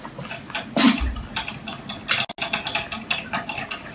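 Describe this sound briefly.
Puppies licking the sipper tube of a cage-mounted water bottle: a run of quick, uneven clicking ticks from the tube's valve.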